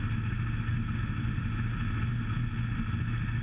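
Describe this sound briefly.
WISSOTA modified dirt-track race car's V8 engine, heard from an in-car camera, running at a steady low speed with no revving.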